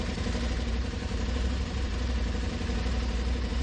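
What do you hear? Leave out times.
Aprilia Tuareg 660's parallel-twin engine running steadily while riding at road speed, under a heavy, steady low rumble.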